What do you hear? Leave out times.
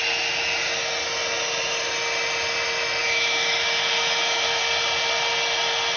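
Electric heat gun running steadily, its fan blowing with a constant whine as it heats heat-shrink tubing over a battery cell.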